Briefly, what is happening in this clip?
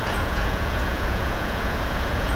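Steady low rumble of a passenger train approaching slowly along the track, with a few faint high clicks.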